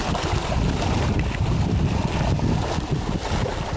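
Wind buffeting the microphone over water sloshing and splashing against a small boat.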